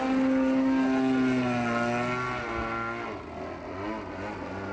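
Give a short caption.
Gasoline engine of a large radio-controlled aerobatic plane in flight, its pitch rising and falling with the throttle through the manoeuvres.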